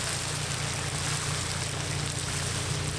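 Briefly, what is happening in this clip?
Dried bugak slices deep-frying in a stainless-steel tray of hot oil: a steady sizzling hiss as the slices puff up, with a few light clicks as a wire skimmer stirs them. A steady low hum runs underneath.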